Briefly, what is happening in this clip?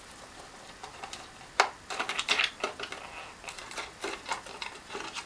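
Budgie pecking and knocking at glass and metal ornaments on a shelf: an irregular run of small clicks and clinks.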